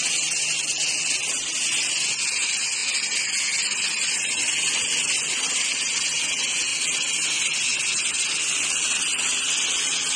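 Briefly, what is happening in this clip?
Handheld electric grinder with a sanding disc running steadily against a travertine wall: a high-pitched whine over a grinding hiss as the stone is sanded.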